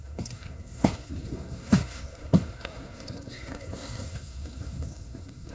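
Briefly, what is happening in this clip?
Hands handling a meat-stuffed pork stomach.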